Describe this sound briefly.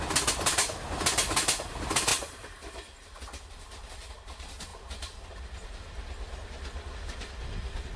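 Passenger coaches passing close by, the wheels clattering over the rail joints in quick repeated clacks.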